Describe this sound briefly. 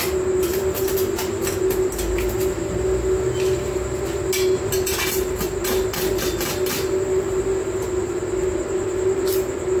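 Electric arc welding on steel bars: a steady buzzing hum with crackle from the arc.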